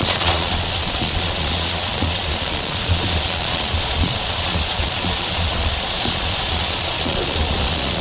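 Heavy rain pelting a car's roof and windshield, heard from inside the car, with a steady low rumble underneath.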